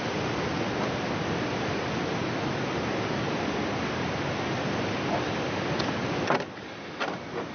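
Steady rush of river rapids, dropping suddenly about six and a half seconds in to a quieter hiss. A few light clicks and knocks of fish-cleaning work on a plastic cutting board follow.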